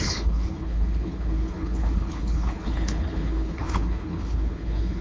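Steady low mechanical hum, like an engine or motor running, with a few faint clicks.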